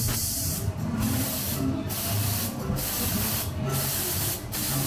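Compressed air hissing in about six short bursts, roughly one a second, over a low rumble. It is typical of a ghost train's air-blast effect.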